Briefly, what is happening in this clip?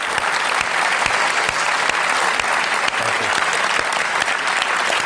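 Audience applause.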